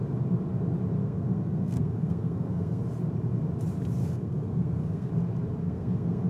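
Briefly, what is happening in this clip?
Steady road and engine noise heard from inside the cabin of a moving car, a constant low rumble with a few faint clicks.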